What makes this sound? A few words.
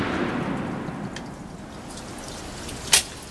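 rifle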